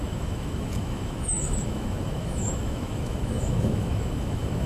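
Steady low rumble of distant road traffic, with three short high chirps from a bird about a second apart in the first half.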